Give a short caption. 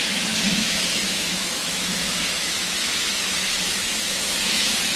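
Steam locomotive working hard uphill with a passenger train, drawing closer: a steady hiss of steam with soft exhaust beats.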